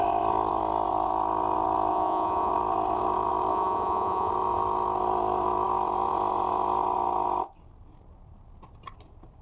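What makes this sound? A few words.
tire inflator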